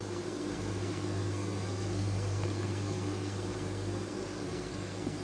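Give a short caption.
A creamy chicken stew simmering in a pan, its thick sauce bubbling and popping softly over a steady low hum.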